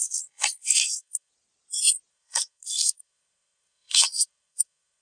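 A folded paper instruction leaflet being handled: crisp rustles in several short bursts, with a few sharp snaps of the paper in the first half, then quiet handling.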